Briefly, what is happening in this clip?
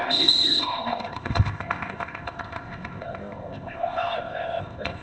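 Five-a-side football on artificial turf.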